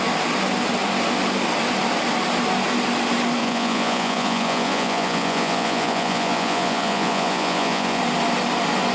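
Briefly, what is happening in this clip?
Industrial salad and vegetable washer running: a steady machine hum with water churning through the tank as lettuce tumbles in it.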